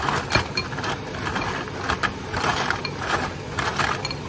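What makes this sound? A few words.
cereal pouring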